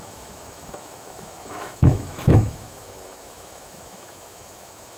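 Percussion revolver's hammer snapping down twice, about half a second apart, the second snap louder. The main charge does not go off: a misfire on a chamber that still holds a bullet.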